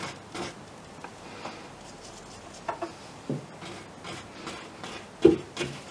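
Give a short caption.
Paintbrush scrubbing and dabbing on a canvas in short, scratchy strokes.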